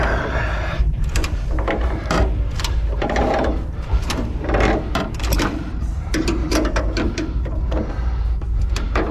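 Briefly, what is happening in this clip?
Tongue-and-groove pliers clicking and scraping on a large bus bar nut as it is worked loose, with many irregular metallic clicks and clinks over a steady low hum.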